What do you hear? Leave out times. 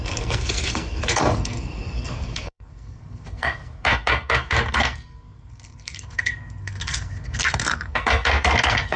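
Kitchen cooking sounds in short segments that cut off abruptly. There are quick runs of sharp taps and clicks of utensils.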